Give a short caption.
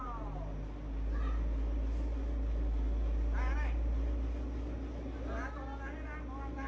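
Electric cotton candy machine running, its motor-driven spinner head giving a steady hum over a low rumble while floss is spun and wound onto a stick.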